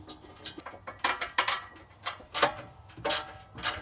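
Hand ratchet wrench clicking in short runs as bolts are undone under the car, with several sharper, louder clicks between about one and four seconds in.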